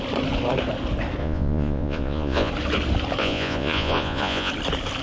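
Water sloshing and splashing, with sharp clicks about twice a second.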